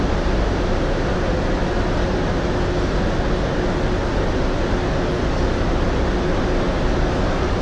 Brno, ÚAN Zvonařka, Brno-Brno-střed, Česko - Central station atmoshere
Zoom H6 + 2 Earsight mics.
Bus central station and there... a beautiful atmosphere is created under the large roof. Taken at a quiet time with little traffic.
Jihovýchod, Česko, May 2022